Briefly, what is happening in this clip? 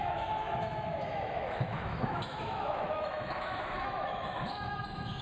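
A basketball game in a school gymnasium: a basketball bouncing on the hardwood floor as it is dribbled, with players and onlookers calling out indistinctly throughout.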